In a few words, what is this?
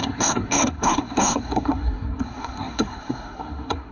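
ratchet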